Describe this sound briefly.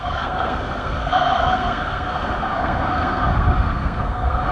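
Airflow rushing over the microphone of a paraglider in flight in gusty wind.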